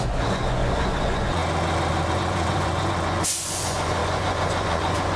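R Model Mack truck's diesel engine idling at low RPM just after a start, its note shifting about one and a half seconds in. A short sharp hiss of air comes about halfway through.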